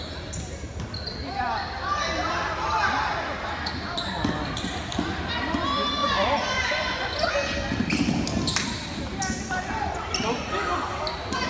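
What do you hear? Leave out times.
Basketball game sounds echoing in a gym.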